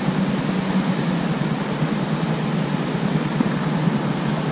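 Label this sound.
ambience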